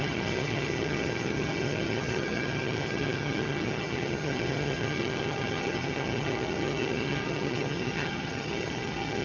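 ATK Lasers gantry CNC router running, its spindle whining steadily as the gantry carries the bit across a clamped wooden board.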